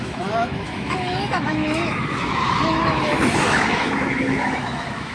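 A vehicle passing on the road, its tyre and road noise swelling and fading about two to four seconds in, with people talking over it.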